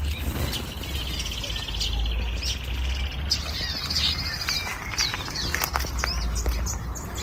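Mixed small aviary birds, finches and softbills, chirping and calling together: a fast, buzzy trill repeats through the first half, then a run of short, sharp chirps toward the end.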